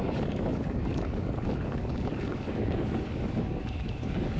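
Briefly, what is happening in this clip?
Steady wind rumbling against the microphone of a camera carried on a moving bicycle, with a few faint ticks above it.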